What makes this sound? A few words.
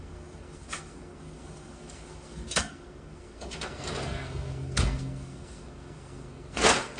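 handling noise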